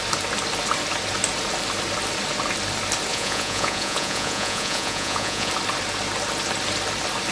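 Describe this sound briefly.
Hot oil frying slices of breadfruit in a pot.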